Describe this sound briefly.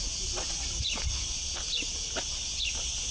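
Insects buzzing steadily.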